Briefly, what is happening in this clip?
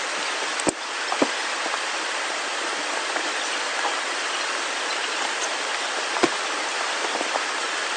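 Steady rush of flowing river water, with scattered faint ticks.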